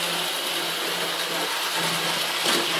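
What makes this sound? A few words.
model train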